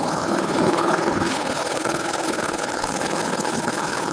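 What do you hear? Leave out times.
Miniature hand-built Schillings V8 engine in a model drag car running steadily.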